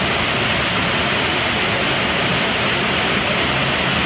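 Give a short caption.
Waterfall spilling off a rock overhang into a pool.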